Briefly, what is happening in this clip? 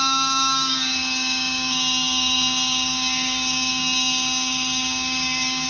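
Small electric motor of a handheld adjustable rotary tool running with a steady whine, spinning a roofing nail with a magnet glued to its tip.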